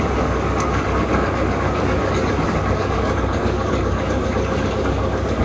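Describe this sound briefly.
Concrete batching plant running on its test run: a steady machinery noise with a low hum underneath, unchanging throughout.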